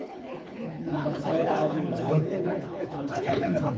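Many people talking at once: overlapping conversation and chatter in a crowded room.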